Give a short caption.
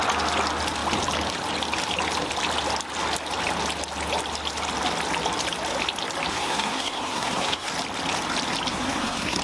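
Running water splashing steadily.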